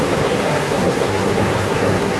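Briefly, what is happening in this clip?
Steady hum of reef aquarium pumps with an even wash of circulating water.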